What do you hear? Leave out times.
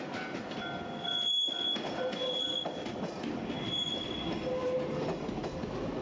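JR Kyushu 817 series electric train running over a level crossing.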